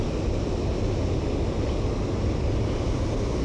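Steady rush of water spilling over a small stone waterfall into the river.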